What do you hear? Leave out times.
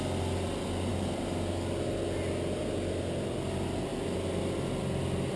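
A vehicle engine running steadily, a low even hum that holds through the whole stretch, with a few faint clicks.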